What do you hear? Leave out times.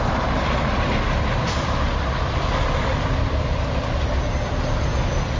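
Semi-truck diesel engines running as big rigs drive out of a truck show, a steady low rumble.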